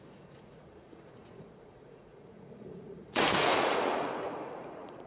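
A single shot from a 16-inch-barrel 5.56 rifle firing a 62-grain green tip round, about three seconds in. The sharp report echoes and dies away over about two seconds.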